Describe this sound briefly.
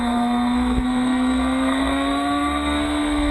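Onboard sound of a 600cc sport bike's engine at a race start.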